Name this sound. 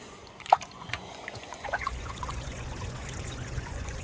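pouring liquid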